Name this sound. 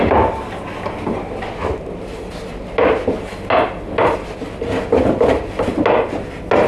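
kitchen utensils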